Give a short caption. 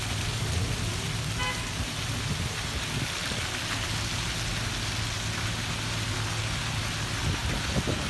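Cars and a van on a slushy, snow-covered street: a steady low engine hum under a constant hiss of tyres and slush.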